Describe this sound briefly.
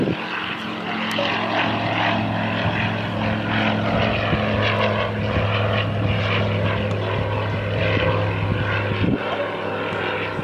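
Tecnam P92 light aircraft's engine and propeller droning steadily at climb power as it takes off and climbs away, with a few brief thumps.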